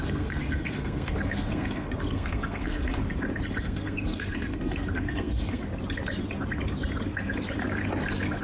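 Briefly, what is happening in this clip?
Tabletop decorative water fountain running: water trickling and dripping steadily over its miniature waterfall, with the low steady hum of its small pump underneath.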